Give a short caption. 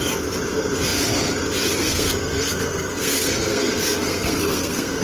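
A cloth rag wiping wood stain onto a small wooden board.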